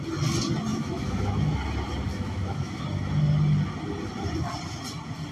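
Inside a Gillig city bus on the move: the Cummins Westport L9N natural-gas engine and Allison B300R transmission drone under road noise, swelling to its loudest a little after two and a half seconds in and then easing off.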